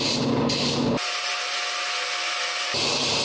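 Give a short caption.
Compressed-air spray gun hissing as it is triggered on the wheel.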